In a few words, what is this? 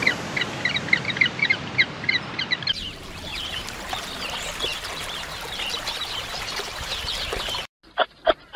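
stream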